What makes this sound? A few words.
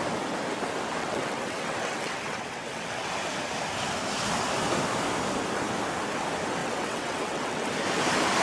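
sea surf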